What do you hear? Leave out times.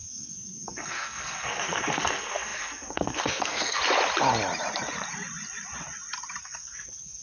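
A small largemouth bass, hooked on a chatterbait, splashing and thrashing at the water's surface beside the kayak.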